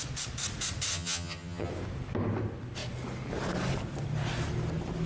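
Aerosol can of Windex glass cleaner sprayed in quick short bursts, about four a second, stopping after about a second and a half. Then a few light knocks and a microfiber cloth rubbing over the sprayed emblem.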